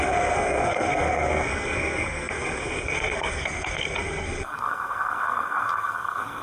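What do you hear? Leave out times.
Water sloshing and splashing around a camera held at the water surface, with a few sharp clicks.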